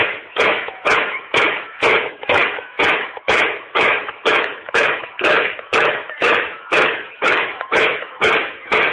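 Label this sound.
marching drums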